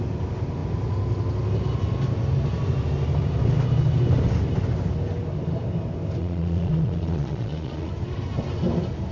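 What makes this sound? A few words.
bus engine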